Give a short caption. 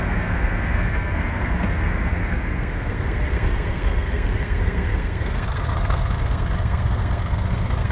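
A heritage diesel locomotive's engine running steadily with a heavy low rumble.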